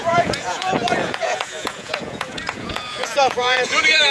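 Sharp, evenly spaced clicks, about four a second, under faint voices.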